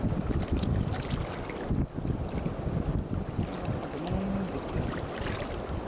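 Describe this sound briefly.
Wind buffeting the microphone over shallow estuary water, with several splashes as a man wades and works a fishing net through the water and mud.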